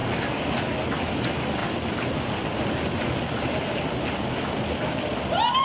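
Audience applause: steady, dense clapping. Shouting and whooping voices join in near the end.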